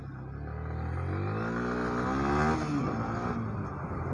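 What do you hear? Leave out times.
Yamaha R15's single-cylinder engine pulling away from a stop and accelerating.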